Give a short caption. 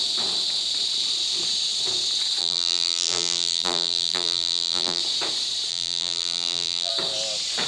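Rainforest insect chorus.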